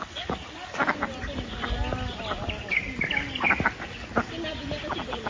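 Ducks calling in a series of short notes, with small birds chirping.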